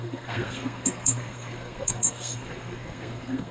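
Two pairs of faint computer mouse clicks, about a second apart, over near silence.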